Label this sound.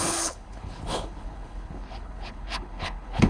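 drill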